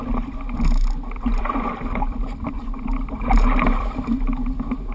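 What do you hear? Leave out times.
Water rushing and slapping against the hull of a Dart 18 catamaran under sail.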